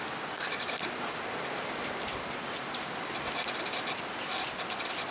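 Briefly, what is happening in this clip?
North American porcupine chewing and gnawing an apple: faint, quick crunching clicks in runs.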